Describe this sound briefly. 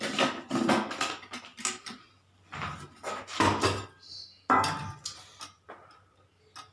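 Irregular clinks and knocks of steel kitchenware being handled, as a steel spice box and its small bowls are moved and opened, over a low steady hum.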